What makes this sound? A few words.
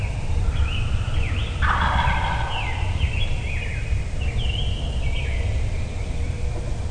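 wild turkey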